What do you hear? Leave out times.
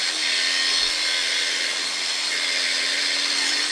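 Electric polishing machine running steadily with its pad on fresh moped paint.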